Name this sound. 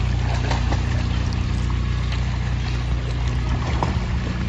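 swimming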